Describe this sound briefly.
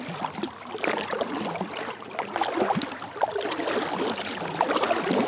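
Kayak paddle strokes in a lake: the blade dipping and pulling through the water with splashing, and water washing along the kayak's hull.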